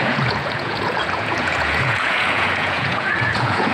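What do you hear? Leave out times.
Small waves on a calm sea lapping and gurgling among shoreline rocks: a steady wash with little splashes.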